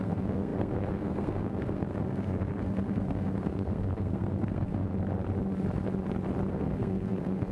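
Multirotor drone's motors and propellers humming at a steady pitch while it hovers, with some wind noise on the microphone.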